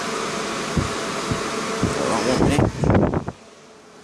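Electric fan running steadily, with some knocks and handling noise near the end, then cutting off abruptly about three and a half seconds in as it is switched off.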